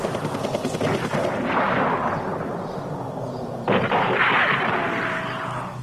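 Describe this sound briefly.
Long volleys of rapid automatic gunfire, one burst after another, each starting abruptly.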